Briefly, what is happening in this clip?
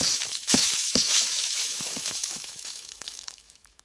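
Dry leaf litter and twigs crackling, crunching and rustling as they are disturbed.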